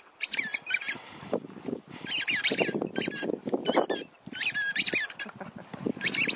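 Squeaky rubber dog ball squeezed in a husky's jaws, squeaking in about five quick clusters of high, wavering squeaks over a low rustling.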